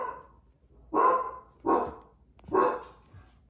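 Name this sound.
cough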